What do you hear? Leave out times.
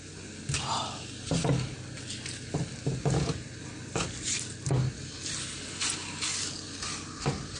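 Steaks frying in melted butter in a nonstick pan, a faint steady sizzle, with scattered light clicks and knocks.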